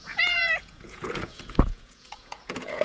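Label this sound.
cat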